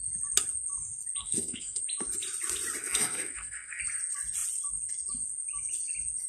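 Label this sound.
bee smoker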